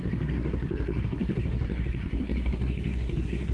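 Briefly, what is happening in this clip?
CFMOTO 700CL-X Sport's parallel-twin engine idling steadily through its new exhaust and catalytic converter.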